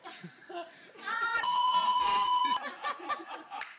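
Laughter and a shout from a man just doused with ice water, then a loud, steady high bleep of about a second, a censor bleep laid over his words.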